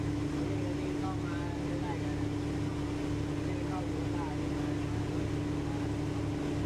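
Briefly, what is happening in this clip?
A boat engine running steadily: a constant low drone with a steady hum that holds the same pitch and level throughout.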